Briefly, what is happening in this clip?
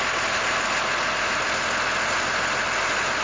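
Six-cylinder 411 cubic-inch diesel engine of a 2010 Case IH Maxxum 125 tractor idling steadily.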